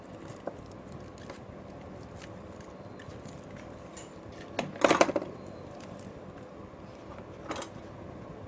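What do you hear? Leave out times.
Light clicks and rustling of a coaxial cable's foil shield and small metal hand tools being handled on a wooden workbench.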